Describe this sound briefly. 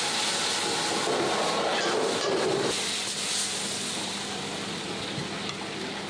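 Minced meat stir-frying in a hot wok: a steady sizzle with the metal wok ladle scraping and tossing the food.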